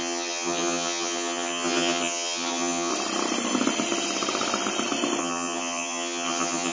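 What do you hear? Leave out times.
Miyako electric hand mixer running steadily at speed, its beaters whipping a foamy egg and sugar mixture in a stainless steel bowl: a steady motor whine over an uneven churning of the batter.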